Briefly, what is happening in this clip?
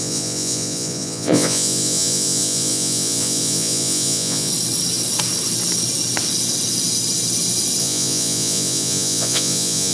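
Young rattlesnake rattling its tail.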